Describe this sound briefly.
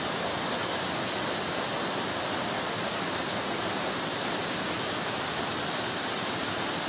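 Waterfall pouring onto rocks.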